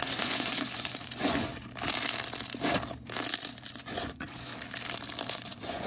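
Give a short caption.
Bead-filled crunchy slime being stretched and squeezed by hand, a dense crackling and crinkling with loud peaks.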